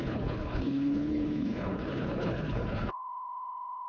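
Dirt bike engine running as the bike rides along a dirt trail, with rushing wind and ride noise. About three seconds in, the sound cuts off suddenly and a steady edited-in beep tone takes its place.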